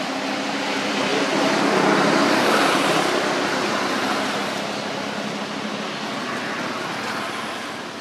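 A road vehicle passing by. Its engine and road noise swells, peaks two to three seconds in, and fades away over the following few seconds.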